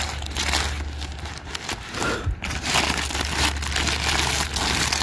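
Thin clear plastic food-ration accessory pouch crinkling and rustling in irregular crackles as hands tear it open and handle it.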